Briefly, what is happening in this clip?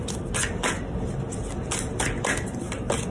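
Tarot cards being shuffled by hand: a string of irregular short snaps and flicks as the deck is worked to draw a clarifier card.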